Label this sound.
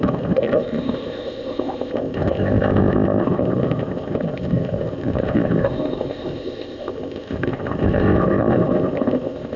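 scuba bubbles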